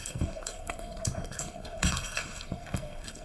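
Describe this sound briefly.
Children eating noodles: close chewing and mouth sounds, with a scatter of short sharp clicks from spoons and forks against the plates.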